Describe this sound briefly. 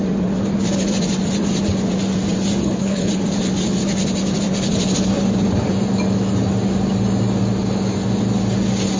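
Hands rubbing and scrubbing whole lemons with coarse white grains in a glass bowl, a continuous gritty rubbing over a steady low hum.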